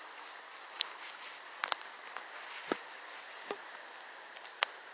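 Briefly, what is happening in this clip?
A steady, high insect chorus.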